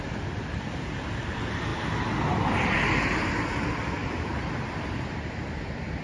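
A car passing on the road, rising to its loudest about two and a half seconds in and then fading, over steady wind noise on the microphone.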